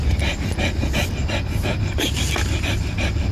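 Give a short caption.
Pit bull panting.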